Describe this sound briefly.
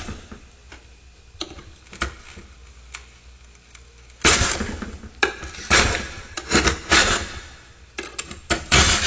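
Metal spatula scraping and chipping frost build-up off the inside walls of a freezer.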